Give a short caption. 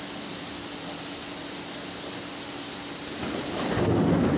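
Heavy rain hissing steadily.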